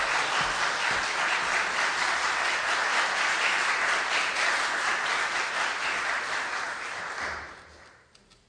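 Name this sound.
applause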